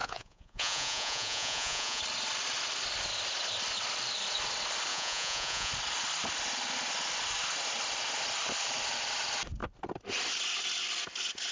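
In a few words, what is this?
angle grinder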